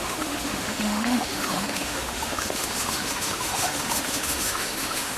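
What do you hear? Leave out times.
Shallow rocky stream trickling steadily, with a few faint clicks and small splashes from hands working in the water.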